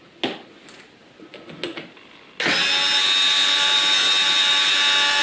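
Power drill spinning a socket to back out a motorcycle front-sprocket bolt that has already been loosened by hand, running steadily for about three seconds. A couple of light clicks of metal come before it.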